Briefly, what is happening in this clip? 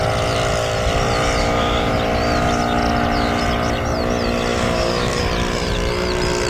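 Radio-controlled Seagull Gipsy Moth model biplane's engine running steadily in flight, an even drone that holds its pitch. Birds chirp repeatedly over it.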